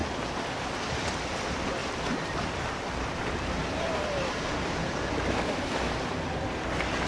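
Motor yacht cruising slowly past: a steady low engine rumble under the rush of water along its hull and wake, with wind on the microphone.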